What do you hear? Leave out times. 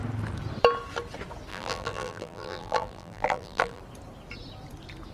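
Metal ladle clinking against a glass serving bowl and the cooking pot while gravy is served out: about half a dozen sharp, ringing clinks.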